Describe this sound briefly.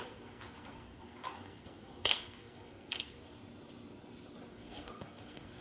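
A few scattered small clicks and ticks of LEGO pieces being handled and pressed together on a tabletop.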